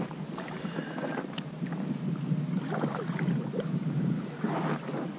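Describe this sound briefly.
Rowing a small PVC inflatable boat.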